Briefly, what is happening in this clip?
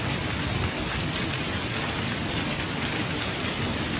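Heavy rain pouring steadily onto a flooded street, a dense, even hiss of falling water.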